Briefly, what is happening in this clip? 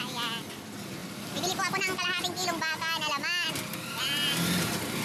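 Road vehicle's engine running while under way, heard from on board.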